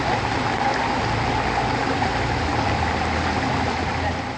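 Steady rush of flowing floodwater, with a faint low hum underneath, fading out near the end.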